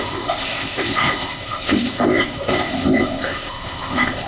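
Chopped yardlong beans (barbati) sizzling in a little oil in a nonstick frying pan while a spatula stirs and scrapes them. There is a steady hiss, with scattered scrapes and one sharper knock about a second in.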